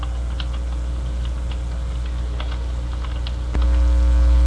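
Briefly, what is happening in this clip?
Irregular light clicks and taps over a steady low electrical hum.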